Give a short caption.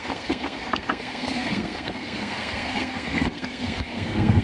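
Passenger train running, heard through an open carriage window.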